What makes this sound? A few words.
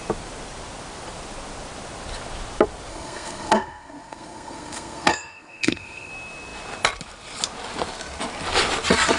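axe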